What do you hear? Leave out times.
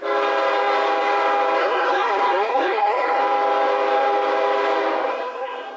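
Air horn of the lead GE ES44AH locomotive on an approaching freight train, a chord of several notes sounded in one long blast.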